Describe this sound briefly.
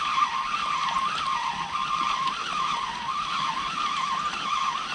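Fishing reel being wound in on a lure retrieve: a steady whine that wavers up and down in pitch as the handle turns.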